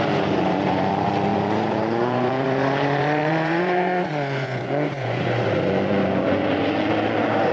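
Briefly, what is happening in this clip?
Several folkrace cars racing on a dirt track, their engines revving hard, pitch swinging up and down as they accelerate, shift and lift through the corners.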